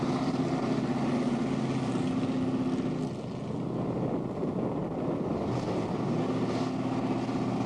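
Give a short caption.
Drag racing car engines held at steady high revs on the starting line.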